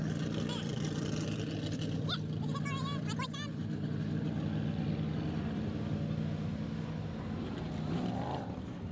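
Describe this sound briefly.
Car engines running in a slow-moving line of sports cars.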